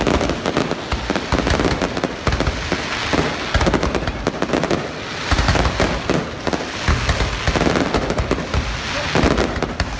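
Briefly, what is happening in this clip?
Aerial fireworks display: shells launching and bursting in a dense, continuous barrage of overlapping bangs.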